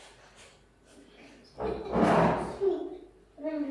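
A single loud thump about two seconds in, followed near the end by a child's voice.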